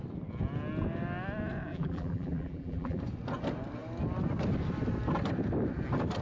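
Alpine coaster sled rolling down its track, a steady rumble with wind buffeting the microphone and scattered clacks. A long wavering call sounds about half a second in, and a fainter one around three and a half to four and a half seconds in.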